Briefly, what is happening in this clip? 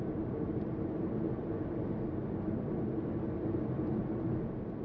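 Steady road and engine noise of a car cruising, heard inside its cabin: a constant drone of tyres on asphalt and the engine.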